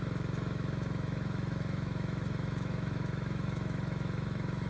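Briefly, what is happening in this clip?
A small engine running steadily.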